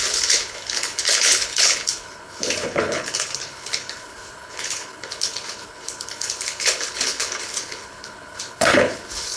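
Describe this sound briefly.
Plastic food packet crinkling as it is handled, snipped open with scissors and shaken out, with a few sharp knocks.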